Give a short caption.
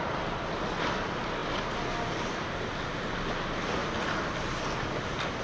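Ice hockey in play: skate blades scraping the ice in a steady hiss.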